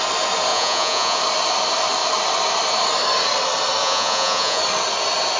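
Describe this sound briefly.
Wagner handheld electric spray gun running steadily, its motor giving a high whine over a rush of air as it blows air across a canvas print.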